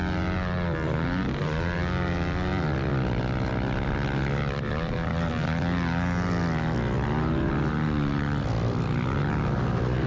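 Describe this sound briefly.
Pitbike engines, small single-cylinder four-strokes, revving up and down continuously, their pitch rising and falling with throttle and gear changes as the bikes ride the track.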